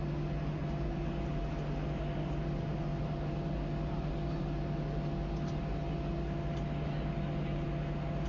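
Airbus A321 cabin noise while taxiing: the jet engines running steadily at low power, heard from inside the cabin as a steady hum with a few fixed tones.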